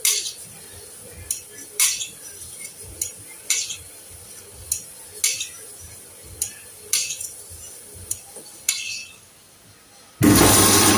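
Hoover front-loading washing machine tumbling a wash load: hard clinks against the drum come in pairs about every two seconds, over soft thuds of wet clothes falling. Near the end the drum stops briefly and a loud, steady rush of water starts suddenly as the machine takes in more water.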